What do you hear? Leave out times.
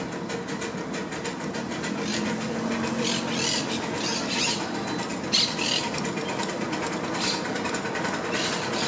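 A 1:4-scale W.G. Bagnall saddle-tank miniature steam train running past close by: a fast, even run of clicks from the wheels on the track.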